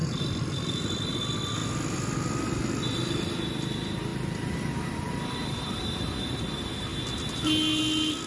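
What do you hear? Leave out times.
Busy city street traffic heard from a moving motorcycle: steady engine and road rumble.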